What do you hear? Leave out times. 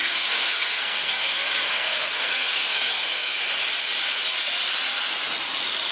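Cordless angle grinder with an abrasive disc grinding into wood and foam, running loud and continuously, its motor whine wavering in pitch as it bites.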